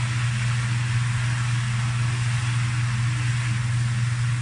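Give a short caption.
Chopped bottle gourd and ground pork sizzling steadily in a frying pan while being stirred with a spatula, over a constant low hum.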